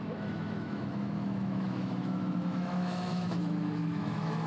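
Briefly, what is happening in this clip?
GT race car engines at racing speed, pitch rising and falling as the drivers accelerate, shift and brake.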